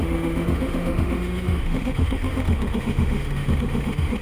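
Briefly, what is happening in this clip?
Porsche 911 GT3's flat-six engine pulling hard under acceleration out of a corner: its note rises steadily.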